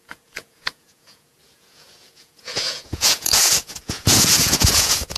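Handling noise on the recording microphone: a few faint clicks, then from about two and a half seconds in loud scratchy rubbing and knocks as the recording device is moved and brushed against.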